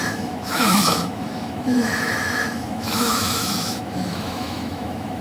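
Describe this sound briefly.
Elderly woman snoring in deep sleep.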